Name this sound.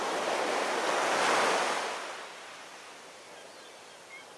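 ocean waves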